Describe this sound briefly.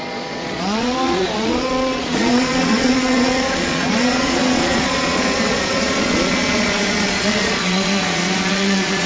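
Several two-stroke chainsaws running together.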